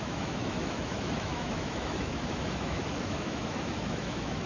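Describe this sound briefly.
Mountain creek in flood, high muddy water rushing steadily through a narrow rock gorge with whitewater.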